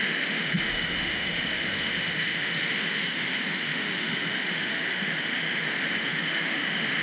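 Waterfall pouring into a plunge pool: a steady rushing hiss of falling water, with one short knock about half a second in.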